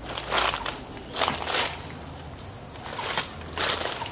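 Footsteps crunching through dry leaf litter, about one step a second, over a steady high-pitched drone of forest insects.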